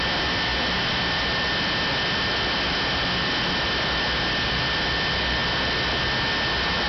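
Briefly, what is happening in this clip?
Steady electrical hum and hiss with two thin, unchanging high tones, broken only by a few faint clicks; no sound from the scene itself comes through.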